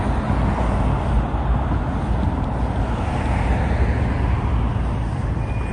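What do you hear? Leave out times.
Steady road traffic on a city street, cars passing with a low rumble.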